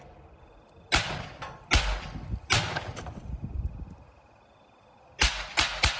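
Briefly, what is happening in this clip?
Eleven shots from a Marlin Model 60 semi-automatic .22 rifle firing Blazer .22 Long Rifle 40-grain rounds.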